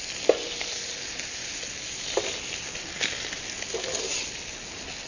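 Walleye fillets sizzling in butter in a pan over hot coals, a steady hiss. A few short clicks of metal tongs against the pan as the pieces are lifted out.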